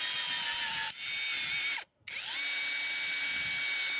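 Brushless motor of a ONEVAN cordless blind-rivet gun running in two whining runs. The first stops about two seconds in; after a short break the second spins up with a rising pitch and holds steady.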